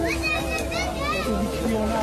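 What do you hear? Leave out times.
A group of people talking and calling out to each other, with children's voices among them.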